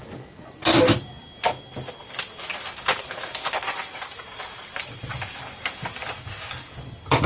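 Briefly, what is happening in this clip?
Videojet DataFlex Plus 6420 thermal transfer printer running a print cycle.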